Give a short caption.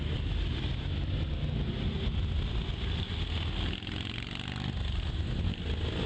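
A long column of Harley-Davidson V-twin motorcycles passing slowly, their engines rumbling steadily, with bikes revving up and down here and there.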